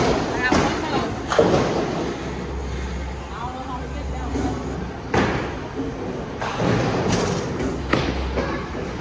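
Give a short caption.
Bowling alley noise: repeated thuds and knocks of bowling balls and pins, over a low rumble and a background of voices.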